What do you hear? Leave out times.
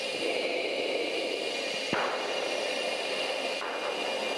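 In-flight jet aircraft noise.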